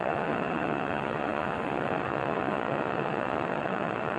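Steady, even noise of passing river traffic: a vessel's engine mixed with the wash of water, with some wind on the microphone.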